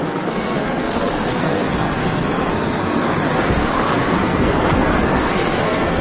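Whitewater rapids rushing and splashing around a kayak as it is paddled through standing waves, water breaking over the bow. A short high squeak sounds right at the start.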